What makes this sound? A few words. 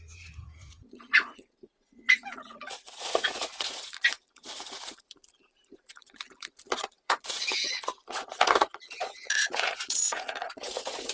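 plastic bag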